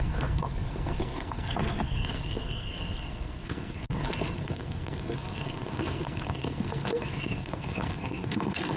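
Dry firewood sticks knocking and scraping as they are laid on a small wood fire, a few scattered sharp knocks, the loudest near the end.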